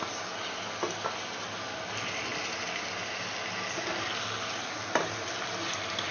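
Marinated chicken pieces sizzling steadily in hot sesame oil with shallots in a nonstick pan as they are stirred, with a few light knocks, the sharpest about five seconds in.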